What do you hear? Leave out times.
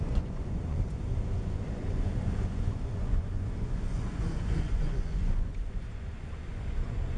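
Steady low road and engine rumble heard from inside a moving vehicle on a wet road, with wind buffeting the microphone and a few faint ticks.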